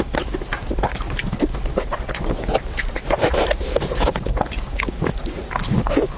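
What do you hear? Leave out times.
Close-miked eating sounds of soft chocolate cake taken from a spoon: wet mouth smacking and chewing, a dense run of small clicks.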